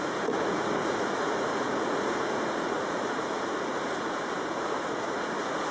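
Steady rush of tropical-storm wind and choppy, wind-driven water. One sharp click about half a second in.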